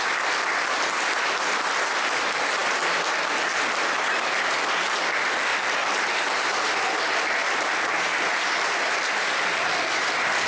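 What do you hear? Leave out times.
Audience applauding, a dense, steady clapping that holds at an even level throughout.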